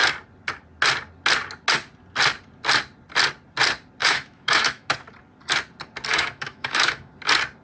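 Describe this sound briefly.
Plastic propeller blades on a Fischertechnik gear train being flicked around by a finger over and over.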